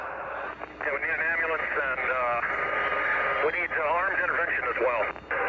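A voice heard over a radio channel, thin and hissy, with no words that can be made out. About a second of radio hiss comes first, then the voice runs on.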